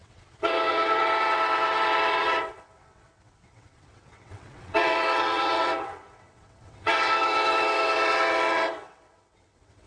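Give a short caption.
Multi-chime air horn of an approaching diesel freight locomotive sounding five blasts, the last four in the long-long-short-long grade crossing signal. After the last blast the rumble of the locomotives passing, with wheels clicking over the rails, swells up.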